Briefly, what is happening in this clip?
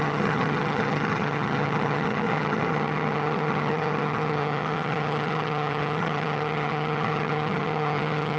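Hitachi ZX 470-3 high-reach demolition excavator's diesel engine and hydraulics running steadily, with a constant tone over the engine noise.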